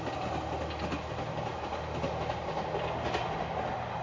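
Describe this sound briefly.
A train passing close by at speed.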